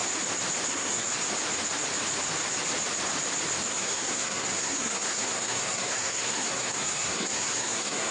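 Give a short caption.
Steady rush of a small forest stream.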